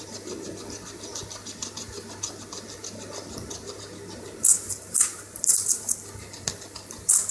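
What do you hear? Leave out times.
A rabbit crunching a carrot, in several short, crisp bursts of quick bites and chewing.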